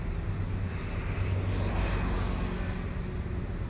Xinxing Rd., Taipei City - walking on the Road
walking on the Road, Traffic Sound, Birdsong, Dogs barking